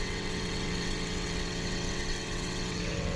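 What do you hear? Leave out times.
125cc pit-bike engine in a Honda ATC70 mini three-wheeler running steadily while riding along at cruising speed.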